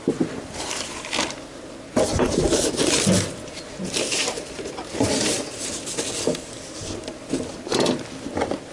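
Sheets of paper rustling and sliding as paper templates are handled, with a long steel ruler knocked and laid down on them. The sounds come in irregular short bursts, with the sharpest knock about seven and a half seconds in.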